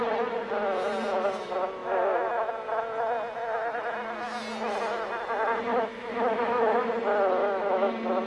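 A swarm of flies buzzing: many wavering buzzes layered into one dense, steady drone.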